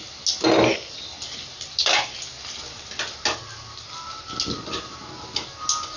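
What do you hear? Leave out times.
Potato-paneer cutlets deep-frying in hot oil on a medium-low flame, a faint steady sizzle.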